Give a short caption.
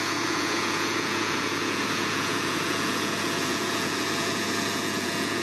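Diesel engine of heavy road-building machinery running steadily.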